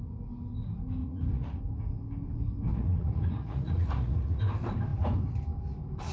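NGT12 low-floor tram running, heard from inside: a steady low rumble with a faint motor hum that rises in pitch as it picks up speed. Several sharp clacks come in the second half as the wheels run over the points and rail joints, the loudest about six seconds in.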